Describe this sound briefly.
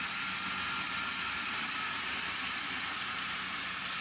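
Kubota ARN460 combine harvester running steadily while it harvests lodged rice: a constant engine hum over a broad rushing noise from the harvesting machinery.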